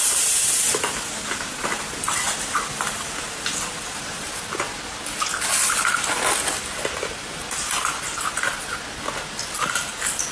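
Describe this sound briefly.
Hard ice being bitten and chewed: sharp, irregular cracking crunches as the ice breaks between the teeth.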